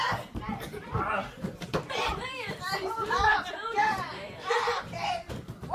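A group of children and adults talking and calling out over one another during play, with a few short sharp taps among the voices.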